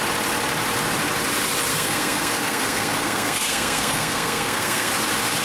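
Ten-head, nine-needle Butterfly embroidery machine stitching garments at high speed, a steady dense mechanical clatter of the needle heads. A short hiss about three and a half seconds in.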